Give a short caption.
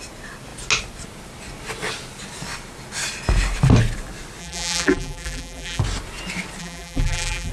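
Irregular clicks, knocks and rubbing from handling a folding laptop stand as its arms are swung open.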